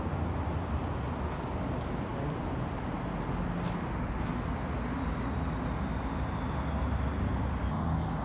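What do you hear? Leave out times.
Aerosol fire suppression generator discharging: a steady hissing rush as its chemical reaction pushes out white aerosol until the compound is used up, with a few light clicks.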